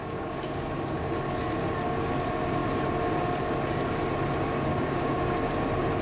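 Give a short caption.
New Holland T4.100 tractor's diesel engine running steadily under load while pulling a chisel plow through the field, a constant drone with a steady whine over a dense mechanical rattle from the tractor and hitch.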